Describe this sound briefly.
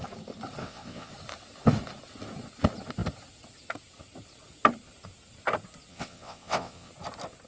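Irregular knocks, taps and rustles of sacks of corn being lifted onto a motorbike and tied down with a rubber strap.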